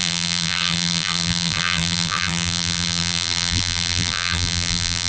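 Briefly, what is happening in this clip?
Minced meat with chopped peppers and onions sizzling on a wide steel griddle disc, with a metal spoon scraping across the hot steel again and again as it is stirred.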